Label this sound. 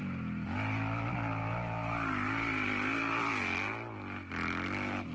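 motorcycle engine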